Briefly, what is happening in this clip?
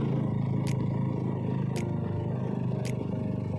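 Motorcycle engine running steadily while riding, mixed with road and wind noise.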